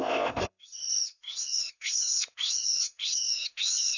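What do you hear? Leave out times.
A string of different animals' calls cut one after another.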